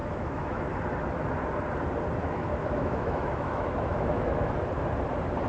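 Distant freight train rolling across a steel bridge: a steady low rumble with a faint hum in it, slowly growing a little louder.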